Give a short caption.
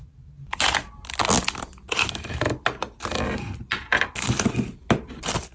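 Clear plastic wrapping crinkling and tearing as it is pulled off a bundle of small items, in a dense run of rustles.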